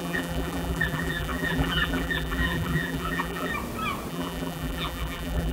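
A flock of birds calling: many short, pitched calls, several each second, over a low steady rumble.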